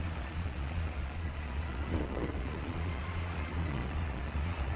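Dense fireworks barrage: many shells and comets going off together in a continuous heavy rumble.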